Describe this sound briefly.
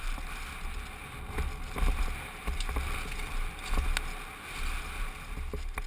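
Wind buffeting a helmet camera's microphone while a downhill mountain bike is ridden fast, with tyre noise and the bike rattling over rough ground and a few sharp clicks.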